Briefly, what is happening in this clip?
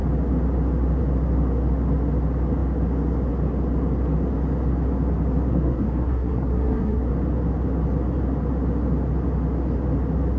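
Steady low drone of engine and airflow noise inside the cabin of an Airbus A320 in flight, unchanging in level and pitch.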